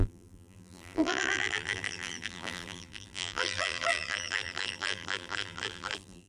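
Laughter: a long run of quick, rapid laughs that starts about a second in and stops about a second before the end.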